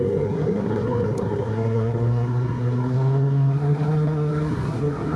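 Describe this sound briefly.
Lada Niva's engine pulling steadily under load as the car drives through a deep, water-filled muddy rut.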